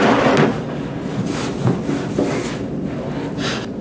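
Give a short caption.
Someone settling at a table and rummaging in a cloth backpack: a string of irregular rustles, scrapes and knocks as things are handled and set down.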